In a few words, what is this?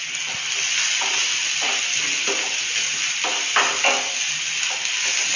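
frying onion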